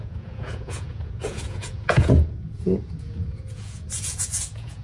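Cardboard and craft tools being handled on a tabletop: a few light taps and knocks, one louder knock about two seconds in, and a brief scrape of cardboard a little after four seconds.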